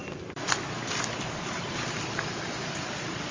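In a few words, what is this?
forest ambience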